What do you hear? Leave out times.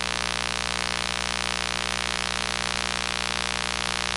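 Steady recording hiss with a constant electrical hum underneath; no speech comes through.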